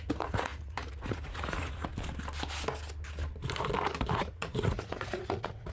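Cardboard box and foam packing being handled as a boxed oscilloscope is pulled out by hand: irregular scraping, rustling and small knocks.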